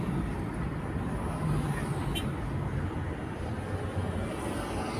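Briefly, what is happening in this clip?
Car cabin noise while driving slowly.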